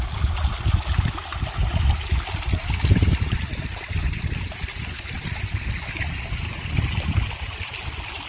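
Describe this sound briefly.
A small mountain brook trickling and splashing over stones, a steady rushing hiss.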